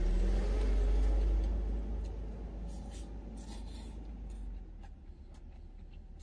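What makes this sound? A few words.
vehicle engine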